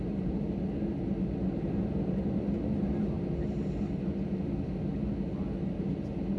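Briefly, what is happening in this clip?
Cabin noise of an Airbus A320-214 taxiing on its CFM56 engines at idle: a steady low hum with a couple of steady tones underneath, not rising at all.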